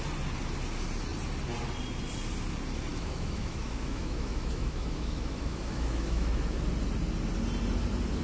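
Mercedes-Benz OH-1626 coach's rear-mounted diesel engine running as the bus pulls away, with a deep rumble over road and traffic noise. The sound cuts off suddenly near the end.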